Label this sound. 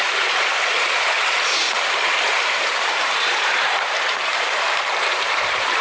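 rain and stream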